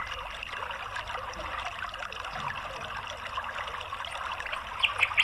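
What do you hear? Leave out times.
Steady running water of a stream.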